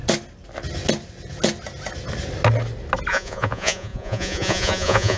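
Sharp clicks and knocks from a spring bolt-action airsoft sniper rifle and gear being handled, three in quick succession at the start and several more after, with rustling near the end.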